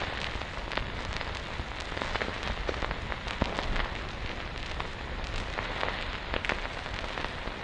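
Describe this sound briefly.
Isuzu V-Cross 4x4 rolling slowly along a dirt track: a steady crackling patter of tyres over gravel and leaves above a low rumble.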